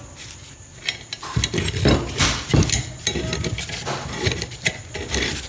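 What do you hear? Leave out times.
Rusty steel screw of a C-clamp being turned by hand through the clamp's frame, its threads scraping and clicking irregularly, with a few sharper metal knocks against the wooden bench.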